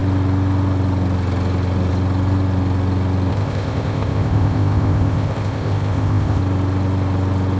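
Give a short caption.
Self-propelled walk-behind lawn mower engine running steadily at constant speed, its note shifting slightly a few times.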